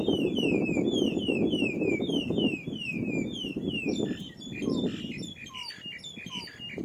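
Kite chicks calling from the nest: a run of short, falling whistles, about three a second, then a quicker jumble of higher and lower calls that stops shortly before the end. A low rumble of wind on the microphone runs underneath.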